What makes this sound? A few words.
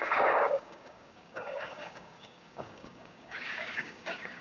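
animal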